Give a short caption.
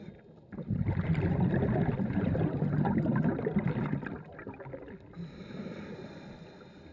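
Scuba regulator breathing underwater in slow cycles.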